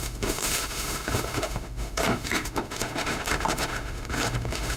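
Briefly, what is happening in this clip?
Trading card pack wrappers being torn open and crinkled by hand, in a run of irregular rustles and sharp crackles.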